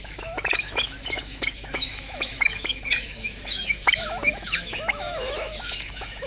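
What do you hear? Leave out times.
Birds chirping and calling: a busy, continuous run of short, sharp high chirps, with a few soft clucks among them.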